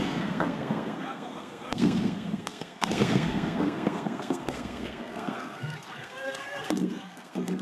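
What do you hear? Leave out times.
Firecrackers and illegal pyrotechnic charges thrown at police going off in several sharp bangs.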